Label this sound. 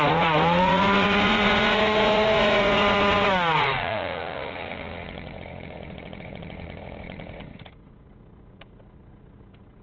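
chainsaw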